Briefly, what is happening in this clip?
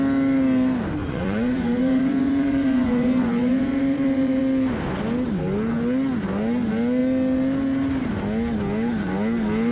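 Snowmobile engine revving in deep powder.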